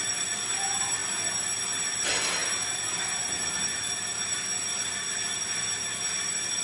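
Brake lathe resurfacing a brake rotor: the spinning rotor and cutting bits give a steady high-pitched whine of several held tones, with a brief scraping swish a little over two seconds in.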